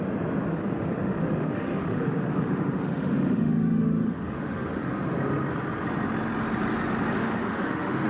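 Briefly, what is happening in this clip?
Diesel semi trucks running and pulling through.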